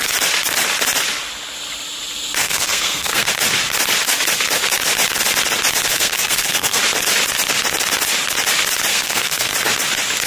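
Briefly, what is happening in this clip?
DXF047 Bear Fountain, a ground firework fountain, spraying sparks: a continuous hissing with dense crackling.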